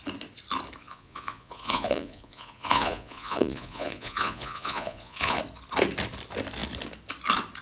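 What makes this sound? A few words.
ice chewing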